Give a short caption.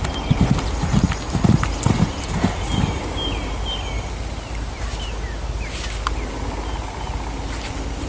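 Hoofbeats of a Dutch Harness Horse mare trotting and cantering loose on sand footing.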